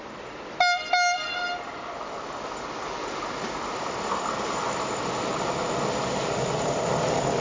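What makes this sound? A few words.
freight train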